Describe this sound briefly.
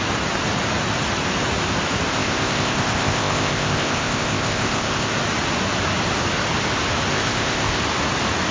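A cascading waterfall rushing over rock ledges: a steady, even roar of falling water.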